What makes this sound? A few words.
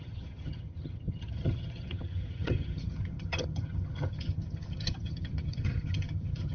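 motor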